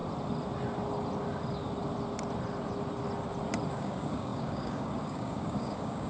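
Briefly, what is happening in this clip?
Steady outdoor rushing noise by a river.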